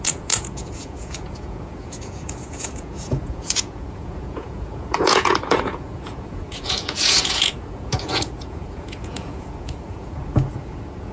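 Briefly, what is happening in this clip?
Small hard plastic toy pieces handled by fingers, with scattered sharp clicks and taps and a few short scratchy rustles.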